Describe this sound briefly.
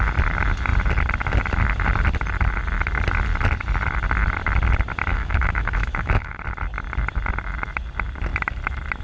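An off-road 4x4's engine running as it drives over a rough dirt track, with knocks and rattles from the bumps.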